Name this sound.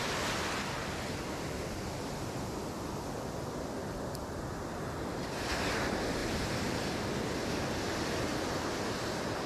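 ocean waves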